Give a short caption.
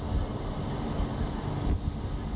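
Steady low mechanical hum with a few held tones over a rough, unsteady low rumble: street machinery or traffic heard with wind buffeting the microphone.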